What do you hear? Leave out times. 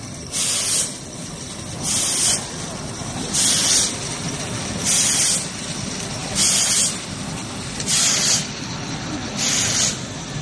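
Rotary ampoule washing machine running.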